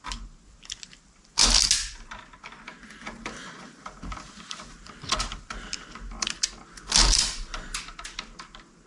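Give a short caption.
Hand wire strippers stripping the insulation off the ends of 12-gauge white wires.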